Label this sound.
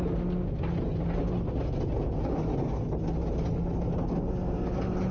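rally car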